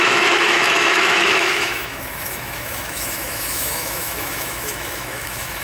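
EELS screw-propelled snake robot's motors and gear trains whirring, with a steady hum and rapid clicking. The sound cuts off abruptly under two seconds in, leaving a quieter, even noise.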